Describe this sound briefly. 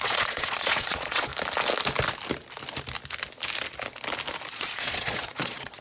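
Clear plastic packaging bag crinkling as hands grip, twist and pull at it to open it.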